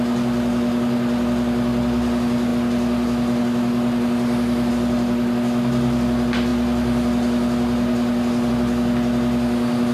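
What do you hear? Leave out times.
Steady machine hum: one strong low tone with a few fainter higher tones, unchanging throughout.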